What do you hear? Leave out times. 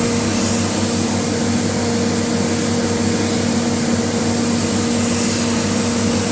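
Steady workshop machinery noise: an even hiss with a low hum and a steady mid-pitched tone underneath, unchanging throughout.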